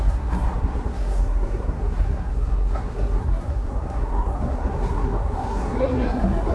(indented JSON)
{
  "title": "Husemannstraße, Berlin, Germany - Night, spring, conversation",
  "date": "2015-08-30 22:41:00",
  "description": "Sidestreet, Berlin, three people conversation, doors slammed, quiet night",
  "latitude": "52.54",
  "longitude": "13.42",
  "altitude": "59",
  "timezone": "Europe/Berlin"
}